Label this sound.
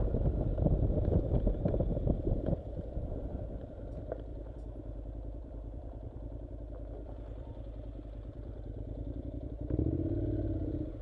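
motorcycle engine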